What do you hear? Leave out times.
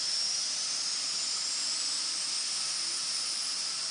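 General Electric J79 axial-flow turbojet running on a test stand inside an enclosed engine test cell: a loud, steady jet rush.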